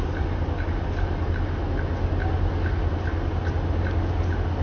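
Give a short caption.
Diesel locomotives idling: a steady low hum with a regular light ticking on top.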